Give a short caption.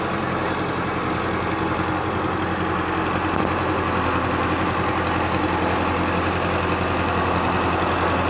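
Belarus tractor's diesel engine running steadily as it drags a rear blade through a flooded field, growing louder as it comes closer.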